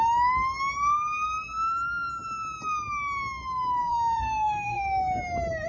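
Police car siren sounding a slow wail. Its pitch rises for about two seconds, falls slowly for nearly four, then rises again near the end.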